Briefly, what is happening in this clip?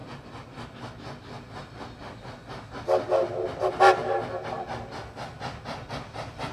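Steam-train chugging: a fast, even hissing beat that starts faint and grows steadily louder.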